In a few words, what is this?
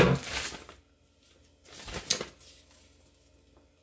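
plastic bag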